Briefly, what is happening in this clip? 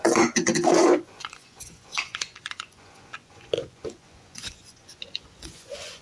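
Crinkling and tearing of a thin plastic wrapper as a small plastic toy is unwrapped and handled. The rustling comes in irregular bursts.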